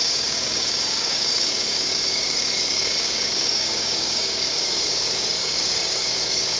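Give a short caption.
Stone-cutting saw with an electric motor running while cutting granite: a loud, steady, high grinding hiss over a lower machine hum.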